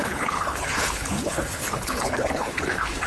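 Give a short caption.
Water trickling and splashing lightly as a stand-up paddleboard is paddled across a swimming pool.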